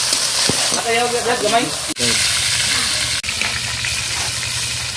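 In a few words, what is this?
frying fish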